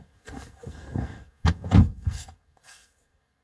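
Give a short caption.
Irregular rubbing, rustling and knocks of a hand working over a car's rear bench seat upholstery.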